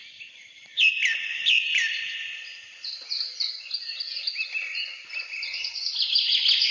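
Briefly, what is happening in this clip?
Many birds chirping and singing at once, a dense chorus of quick, high calls.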